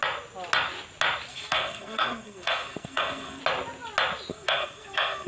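A hammer striking the pulley hub of a Sonalika tractor water pump in steady blows, about two a second, driving the hub down onto the pump shaft during reassembly.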